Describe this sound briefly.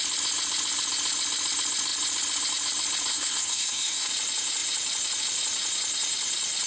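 PM Research #3 horizontal model steam engine running steadily on compressed air at about 6 psi: a rapid, even chuffing hiss of air exhausting from the cylinder.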